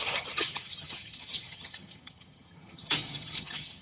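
Crackling, rustling sounds with scattered clicks, fading out after about a second and a half, then one sharp knock about three seconds in.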